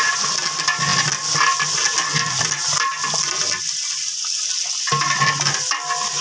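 Food sizzling and hissing in a large aluminium deg over a wood fire as a long metal ladle stirs it. The steady hiss runs under an intermittent lower sound that drops away about four seconds in.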